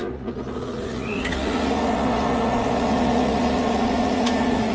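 Centrifugal juicer's electric motor running as ginger is juiced. A sharp click comes just after the start. About one and a half seconds in, the motor rises in pitch to a steady, loud hum.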